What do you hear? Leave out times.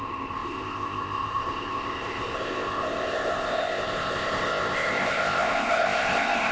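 JR East E531 series electric train accelerating away, its VVVF inverter traction motors whining in several tones that climb steadily in pitch and grow louder as it picks up speed.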